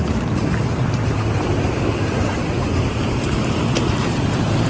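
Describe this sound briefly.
Seaside ambience: a steady wash of surf with wind buffeting the microphone in uneven low rumbles.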